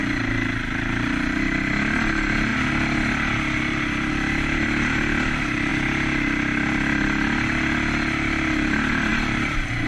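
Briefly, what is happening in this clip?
Dirt bike engine running under load on rough trail, its revs rising and falling continuously, with clatter from the bike over bumps and a few louder knocks.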